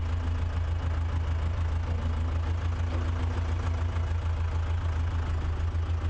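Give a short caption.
Farm tractor engine running steadily under way, a loud low drone.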